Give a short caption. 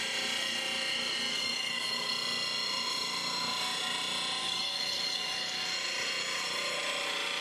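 Steel lawn tractor mower blade being ground on the finer-grit wheel of a Jet bench grinder.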